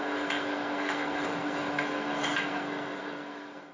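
Metal filler cap being twisted by hand in a steel frame-tube fuel tank: a few faint light metallic ticks and clinks over a low steady hum, fading out near the end.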